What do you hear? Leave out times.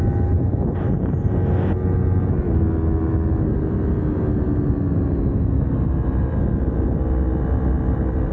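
Kawasaki Ninja 250R's parallel-twin engine running on the road.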